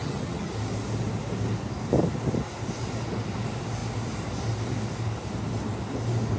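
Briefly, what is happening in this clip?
Cabin noise inside a JR West 221 series electric train car (trailer car SaHa 221-12) in motion: a steady low hum and rumble.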